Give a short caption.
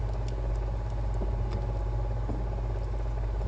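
Egg noodles boiling in a pot of water, stirred with a spatula.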